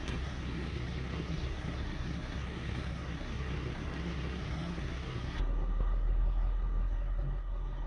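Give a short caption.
TYM 574 tractor's diesel engine running steadily while its front loader lifts a roof truss. The hum jumps abruptly in level and tone a few times, with a few sharp knocks.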